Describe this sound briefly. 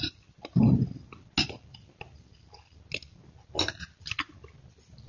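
Mouth sounds of someone chewing and eating rice, with a spoon and fork clinking against a plate. A string of short, separate noises at irregular intervals.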